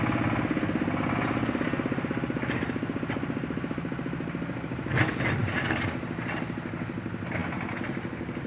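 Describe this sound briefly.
Engine of a homemade 4x4 ledok plantation truck on a PS100 chassis, running steadily as the truck climbs over a dirt mound in a capability test, slowly fading as it moves away.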